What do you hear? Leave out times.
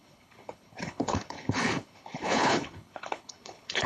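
A large mass of slime being kneaded and pressed by hand in a plastic tub.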